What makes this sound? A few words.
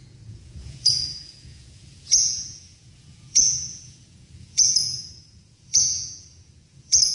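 lovebird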